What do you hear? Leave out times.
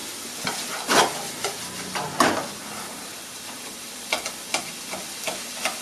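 Sliced onion and ham sizzling steadily in a frying pan while being stir-fried, with chopsticks scraping and tapping against the pan in several louder bursts.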